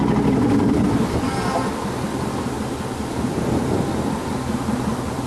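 Yamaha Raider's big V-twin running at low revs, dying down over the first second or so to a faint, steady idle as the bike comes to a stop in traffic.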